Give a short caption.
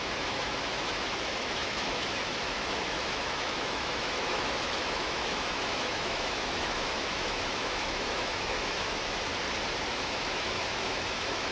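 Steady hiss of a heavy downpour, rain beating on the railcam and the ground around it.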